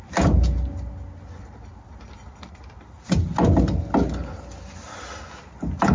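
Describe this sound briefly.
Metal parts of a Daimler Ferret's epicyclic reduction hub clunking and knocking as the hub is worked off its shaft by hand. There are several clunks.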